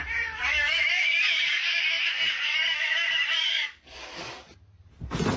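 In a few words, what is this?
cat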